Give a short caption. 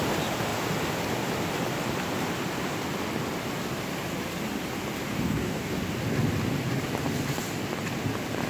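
Heavy downpour together with rushing floodwater: a loud, steady, dense hiss of rain and running water.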